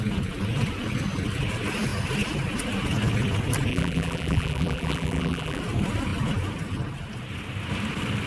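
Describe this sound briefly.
Strong wind gusting over an open beach and buffeting the microphone: an uneven rumble that rises and falls with the gusts, over a steady hiss.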